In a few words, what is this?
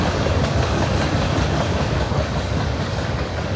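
freight train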